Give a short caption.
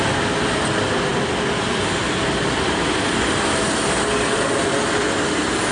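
Hogwarts Express replica steam locomotive standing at the platform, letting off a steady loud noise of steam.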